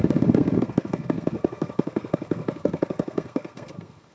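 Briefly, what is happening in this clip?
Saito FA-72 single-cylinder four-stroke model aircraft engine, converted to spark ignition, catching on a hand flip of the propeller.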